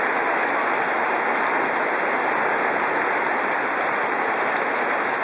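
Torrential rain pouring down onto pavement and standing water in a steady, dense hiss.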